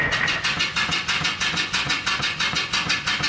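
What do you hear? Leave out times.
Burnac Vulcan miniature vertical-boiler steam engine running in steam.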